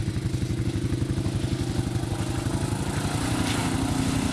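CFMOTO quad bike's single-cylinder engine running with a steady, even low throb.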